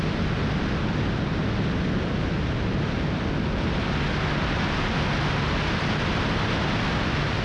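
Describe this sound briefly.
Vehicle driving at steady highway speed: a constant engine drone under loud road and wind noise.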